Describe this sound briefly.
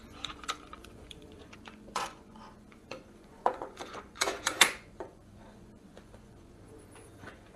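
Intermittent metal clinks, knocks and scraping as bolts and parts are worked into place on a planer's cast-iron top casting, with one sharp clank.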